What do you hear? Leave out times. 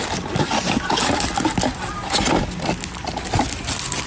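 Thin plastic wrapping crinkling and rustling as a dashcam accessory is unwrapped by hand, with light clicks and taps of handling.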